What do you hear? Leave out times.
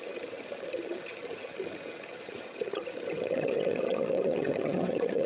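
Scuba diver's breathing through a regulator underwater.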